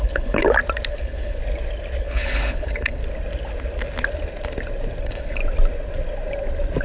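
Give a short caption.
Turbulent brook water and bubbles churning around a GoPro held underwater, heard through its waterproof housing.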